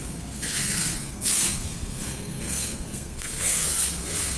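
Soft scuffs and rustles of a person walking with a handheld phone, several in a row, with one small click about three and a half seconds in.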